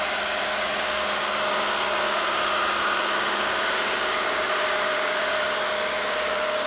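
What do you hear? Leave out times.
Fiatagri 82-94 DT tractor's diesel engine running steadily while driving a PTO-mounted Caprari irrigation pump.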